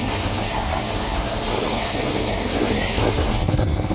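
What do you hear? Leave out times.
Ocean surf washing in, with wind rumbling on the microphone.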